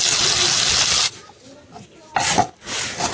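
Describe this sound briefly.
A few separate knocks and clatters.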